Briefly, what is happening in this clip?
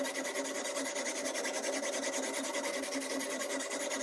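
Diamond whetstone on a Ruixin Pro RX 008 guided sharpener being stroked back and forth along a steak knife's edge: a steady, gritty scraping of steel on diamond plate.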